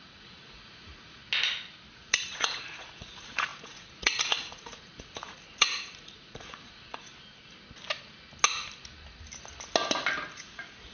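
A hand rubbing spice masala into marinated fish on a steel plate: irregular sharp clinks and short scrapes against the metal plate, starting about a second in.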